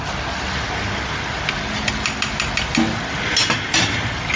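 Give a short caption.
Coconut oil and browned coconut curds simmering in a wok, with a steady low sizzle, while oil is scooped out with a ceramic mug and a mesh strainer. The utensils scrape and clink against the wok: a few light taps.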